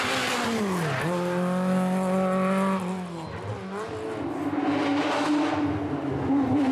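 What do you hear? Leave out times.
A succession of rally cars driven flat out on a tarmac stage, their engines revving hard and rising and falling in pitch through gear changes and lifts off the throttle.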